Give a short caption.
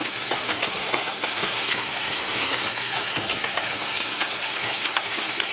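Hailstorm with heavy rain: a dense, steady patter of many small hailstones striking the ground.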